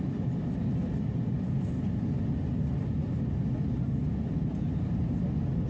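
Steady low rumble of an Airbus A320's engines and airflow heard inside the passenger cabin during the descent on approach.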